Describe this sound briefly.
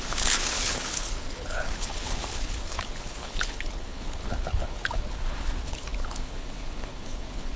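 Shallow river water sloshing and splashing, with drips and small splashes, as a common carp is eased back into the water at the bank from a wet landing net and sling.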